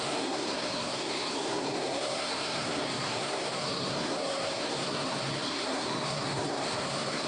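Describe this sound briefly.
Maytag Satellite hover canister vacuum cleaner with a 2000-watt motor, running steadily with a high whine over rushing air while it vacuums carpet.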